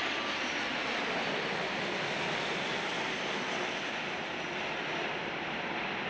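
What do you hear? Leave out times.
Airbus A340-300's four CFM56 turbofan engines on landing approach, flying low overhead.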